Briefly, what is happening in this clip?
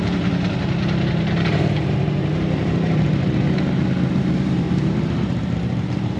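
Off-road vehicle engine revving up and dropping back again and again as it climbs rough ground.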